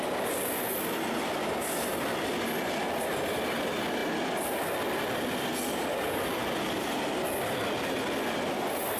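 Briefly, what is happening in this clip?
Freight train of covered hopper wagons rolling past close by: a loud, steady rumble of steel wheels on rail with repeated clicks as the wheelsets cross rail joints.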